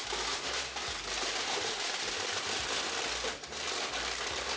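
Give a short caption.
Heavy-duty aluminum foil crinkling and crackling as it is folded and crimped tightly around a foil casserole pan.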